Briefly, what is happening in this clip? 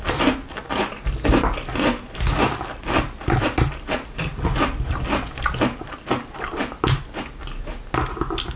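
Crunching and chewing of mouthfuls of Oreo O's chocolate cereal rings in milk, a continuous run of crisp, irregular cracks as the rings are bitten down.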